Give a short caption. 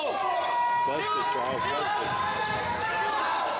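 Basketball game in a large gym: a ball bouncing on the hardwood court, shoe squeals and voices echoing through the hall.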